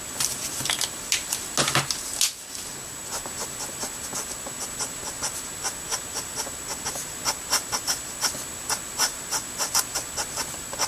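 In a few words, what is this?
marker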